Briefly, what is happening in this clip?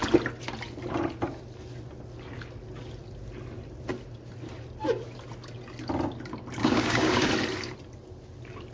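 Soapy sponges being squeezed by hand: wet squelching and small crackles of suds, with four longer gushes of soapy water running out.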